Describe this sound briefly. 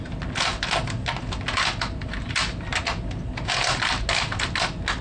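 A 3x3 Rubik's Cube turned one-handed at speed: quick runs of sharp plastic clicks and clacks as its layers turn, broken by short pauses.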